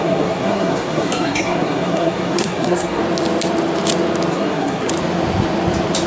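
Hands handling and rolling up a paper surgical mask: scattered light clicks and crinkles over a steady electrical hum.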